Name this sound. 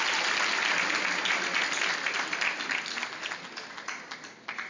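applause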